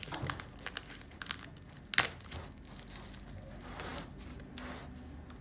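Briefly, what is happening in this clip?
Cardboard box mold being sliced with a utility knife and torn and peeled off a cast block, with irregular crinkling and ripping.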